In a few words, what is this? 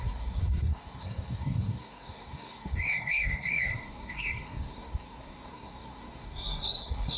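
thrush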